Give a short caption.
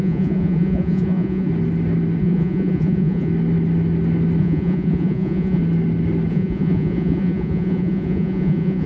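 Boeing 737-900ER's CFM56-7B turbofan engines at low taxi power, heard inside the cabin: a loud, steady drone with a strong low hum.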